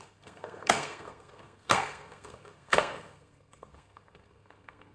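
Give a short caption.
A cardboard advent calendar door being poked and pried open with a pen.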